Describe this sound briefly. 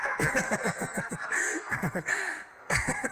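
An audience laughing.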